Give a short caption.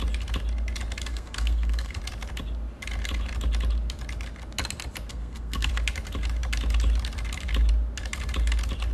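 Continuous typing on a Ducky One 2 Mini 60% keyboard with Cherry MX Silent Red linear switches: a dense, irregular run of keystrokes heard mostly as dull low thuds, with light clatter on top.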